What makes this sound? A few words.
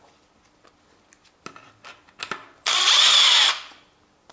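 power driver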